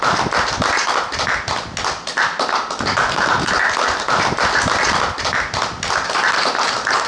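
A small group of people clapping their hands: steady applause from a handful of listeners.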